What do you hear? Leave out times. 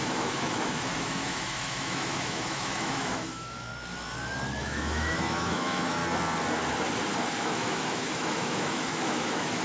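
Greenworks Pro 2200 PSI electric pressure washer spraying deck boards through a 15-degree nozzle: a steady motor hum under the hiss of the water jet striking the wood.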